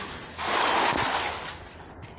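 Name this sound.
cast net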